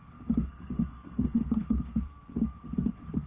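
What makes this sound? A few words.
sped-up speech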